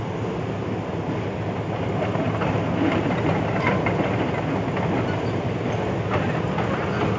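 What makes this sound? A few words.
diesel engine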